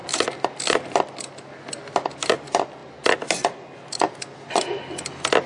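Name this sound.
ratchet wrench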